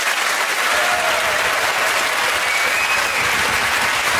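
Studio audience applauding, the clapping holding at a steady level.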